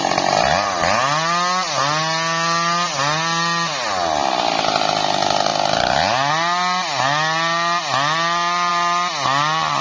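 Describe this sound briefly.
Stihl MS 382 two-stroke chainsaw cutting a mahogany trunk, its engine revved up and let back down again and again in runs of quick throttle bursts, with steadier stretches between.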